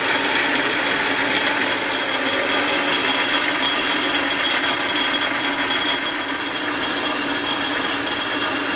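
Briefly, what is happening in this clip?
Metal lathe running and cutting a metal workpiece held in a three-jaw chuck, with chips coming off the tool.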